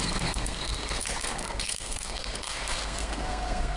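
Crisp plastic clicks and crinkles as a plastic syringe-shaped candy tube is handled and opened, a quick irregular run of sharp ticks.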